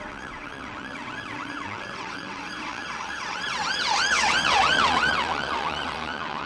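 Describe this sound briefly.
Emergency vehicle siren with a fast rising-and-falling wail.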